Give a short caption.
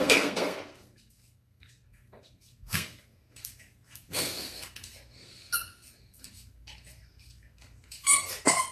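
Two small dogs play-fighting over a plush toy.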